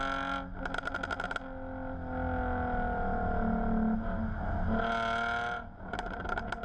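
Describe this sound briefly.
Jaguar F-Type's supercharged 3.0-litre V6 through a Remus aftermarket exhaust, heard close to the tailpipe while driving. It revs up hard through two upshifts, each marked by a short burst of crackling.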